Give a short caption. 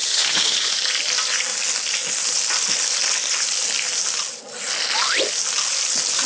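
Pork belly pieces sizzling hard in hot fat in a wide black pan while a wooden spatula stirs them: the first par-cooking of the pork belly.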